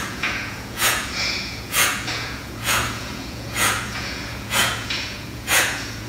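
A woman's short, sharp exhales, about one a second, in time with a standing side-to-side twist with swinging arms, the exhale on each swing of a kundalini breathing exercise.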